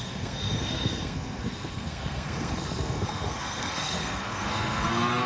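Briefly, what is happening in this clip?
Pilatus PC-9 trainer's turboprop engine running as the aircraft taxis: a steady engine and propeller drone with a thin high whine.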